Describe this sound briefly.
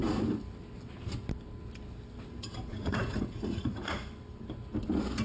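Steel pressure plate and snap ring being fitted into the third clutch drum of a Toyota A340 automatic transmission: scattered metallic clicks, taps and scrapes.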